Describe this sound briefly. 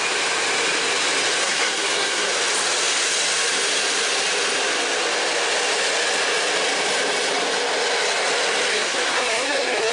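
EP07 electric locomotive pulling a train of passenger coaches away from a station.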